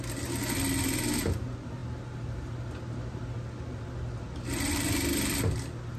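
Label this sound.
sewing machine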